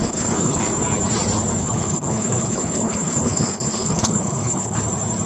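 Insects droning with one steady high-pitched tone, and twice a short run of three or four quick chirps. Under it is a steady low rumble.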